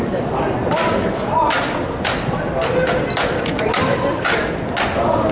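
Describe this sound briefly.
Drill rifles being slapped, caught and struck by hand in an exhibition drill routine, a series of sharp claps and knocks at uneven spacing.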